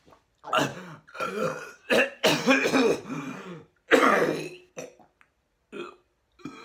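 A man belching and gagging after gulping down a whole bottle of liquid: a run of loud throaty heaves over about four seconds, then two shorter ones near the end.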